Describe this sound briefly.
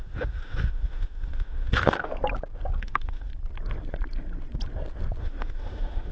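Underwater sound heard through a GoPro's waterproof housing held just below the surface: a steady muffled low rumble of moving water with scattered clicks and knocks.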